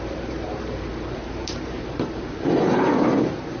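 Pencil and plastic ruler working on a sheet of paper: two light clicks, then a brief rubbing, scratching stroke of under a second about three seconds in.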